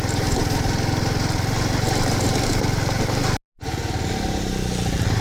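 Yamaha sport motorcycle's engine running at low road speed with a steady, even pulsing. It drops out for a moment about two-thirds through, comes back louder, and then fades as the bike slows.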